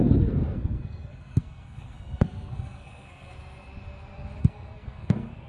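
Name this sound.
football kick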